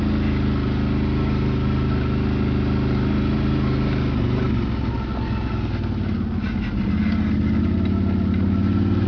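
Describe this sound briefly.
Quad bike (ATV) engine running as it rides a muddy forest trail.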